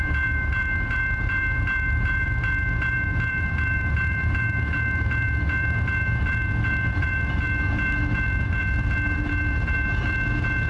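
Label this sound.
freight train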